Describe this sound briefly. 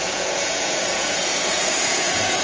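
Hair dryer running steadily: a continuous, even rush of fan and air.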